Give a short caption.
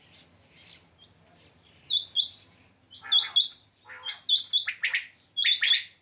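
Several caged common quails calling over and over, short sharp calls repeated in quick series and overlapping from bird to bird.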